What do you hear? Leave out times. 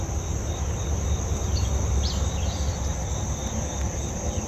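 Steady high-pitched chorus of insects, with a few short bird chirps and a low rumble underneath.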